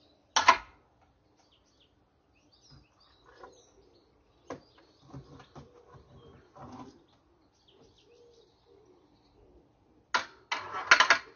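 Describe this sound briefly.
Small electric wire-rope hoist jogged in short bursts, each start and stop snatching with a sharp clack.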